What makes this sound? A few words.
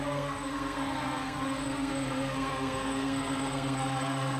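quadcopter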